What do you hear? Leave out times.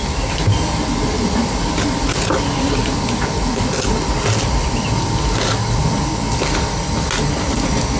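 Knife cutting through packing tape and plastic wrap on a cardboard parcel, with scattered sharp clicks and scrapes as the box is handled and turned, over a steady low hum.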